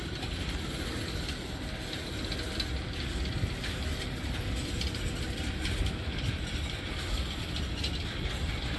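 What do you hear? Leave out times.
Freight train cars, mostly tank cars, rolling past with a steady low rumble of steel wheels on rail.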